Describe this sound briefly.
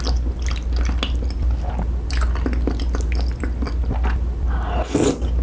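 Close-miked chewing and wet mouth sounds of someone eating saucy rosé tteokbokki and glass noodles, irregular and squishy, with occasional sharper clicks of chopsticks on a bowl.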